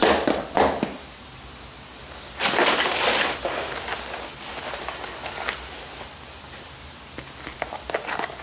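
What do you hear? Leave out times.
Rubber-soled sneakers tapping and scuffing on a tiled floor.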